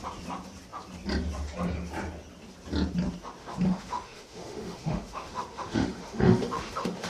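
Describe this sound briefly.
Pigs grunting in a pen: many short, uneven grunts one after another.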